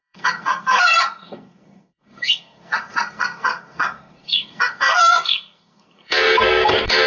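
Chicken clucking in short quick runs, then a rooster crowing for about two seconds. A sudden loud bang cuts in near the end.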